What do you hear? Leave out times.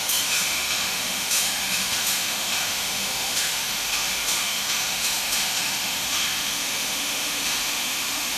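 Accura TCI pharmaceutical machine running on big flat tablets: a steady mechanical hiss with the tablets clicking and clattering irregularly throughout.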